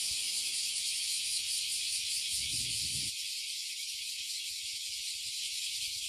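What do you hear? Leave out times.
A chorus of many cicadas singing together in a dense, continuous high-pitched buzz that pulses finely.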